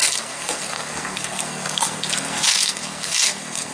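Eating sounds from a group eating crispy fried fish and rice by hand off banana leaves: about four short crunches, one at the start, two close together past the middle and one at the end, over a faint steady hum.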